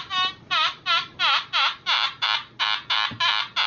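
Nokta Makro Anfibio Multi metal detector giving its low 'grunt' tone, about three short tones a second, each dipping and rising in pitch. The tone break is set at 70 in Gen Delta all-metal mode, so target signals below 70 come through as this lower, gruntier tone.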